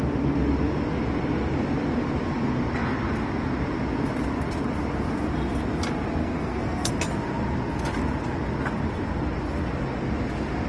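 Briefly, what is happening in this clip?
Steady low rumble of construction machinery across a large open stadium site.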